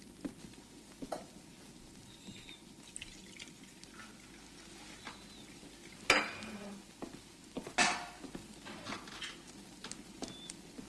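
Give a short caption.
China cups, plates and cutlery clinking and knocking at a breakfast table in a few scattered strokes, the loudest.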